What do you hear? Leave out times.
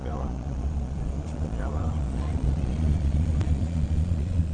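Aircraft cabin noise: the steady low rumble of engines and airflow, growing gradually louder, with a faint high whine rising slowly in pitch. Short, quiet voice sounds come through it a few times.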